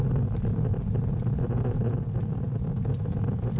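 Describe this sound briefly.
Steady low rumbling noise of riding a road bike uphill: road and wind noise picked up by a camera mounted on the bicycle.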